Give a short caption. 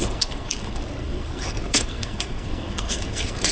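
Close-miked eating sounds: a person chewing hand-fed rice and boiled greens, with wet smacking and many scattered short clicks over a steady low hum.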